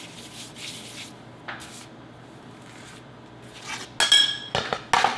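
A hand rubbing flour across a metal baking pan, a soft dry swishing. Near the end the pan knocks and rings briefly several times as it is handled and the dough round is laid on it.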